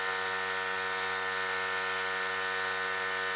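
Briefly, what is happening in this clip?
A hand-held angle grinder sanding wood with a sanding disc.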